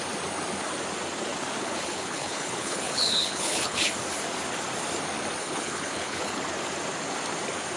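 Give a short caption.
Steady rush of running water, like a stream.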